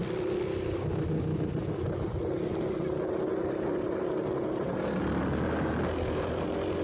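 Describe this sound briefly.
Quad bike (ATV) engine running loud and steady at riding speed.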